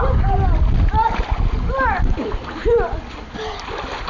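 Children swimming in a pool, splashing, while high-pitched voices call out in short bursts. A low rumble sits under the first second.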